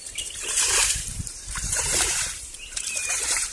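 Muddy water being scooped from a shallow puddle with a small bowl and tossed out in splashes, about once a second.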